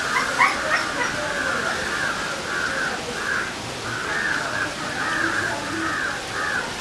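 A bird calling over and over, short repeated calls about two a second without a break.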